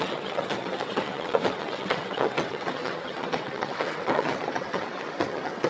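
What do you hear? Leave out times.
A pedal boat's paddle wheels churning the water in a steady run of splashes and clicks.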